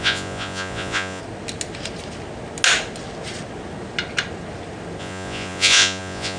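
A 4 mm Allen key turning the bolts of a motorcycle's front fork protector: light metallic clicks and ticks, with two sharper clicks about three seconds apart.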